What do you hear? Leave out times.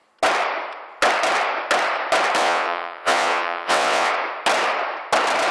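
Handgun shots from several shooters on a firing line.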